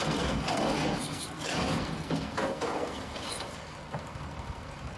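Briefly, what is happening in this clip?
Diesel garbage trucks working.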